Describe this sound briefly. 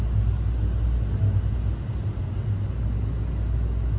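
Interior running noise of a JR West 321 series electric commuter train, heard inside an unpowered trailer car (SaHa 321-31): a steady low rumble of wheels on the rails with the car body's hum, at an even level throughout.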